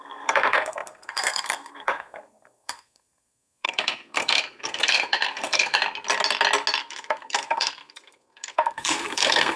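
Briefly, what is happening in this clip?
Marbles running through marble-run tracks. Glass marbles knock and rattle on wooden blocks in short spells.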